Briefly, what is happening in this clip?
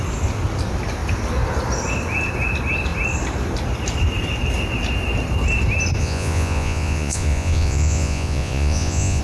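Outdoor ambience.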